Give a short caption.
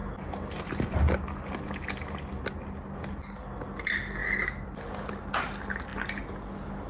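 Boiling water poured from a jug into glass jars packed with sliced zucchini, trickling and splashing, with a few brief knocks from the jars and lids.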